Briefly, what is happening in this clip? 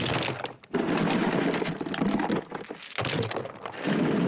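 Handfuls of red lava rock dropped into an empty black plastic 32-gallon trash can, clattering against the plastic bottom and each other.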